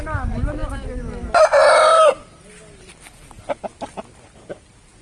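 Rooster crowing: one loud, short call that starts about one and a half seconds in and cuts off abruptly after less than a second. It is followed by faint scattered clicks and rustles.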